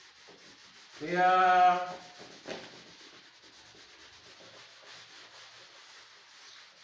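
Steady, faint scratchy rubbing on a chalkboard, with a single drawn-out spoken "we" about half a second in.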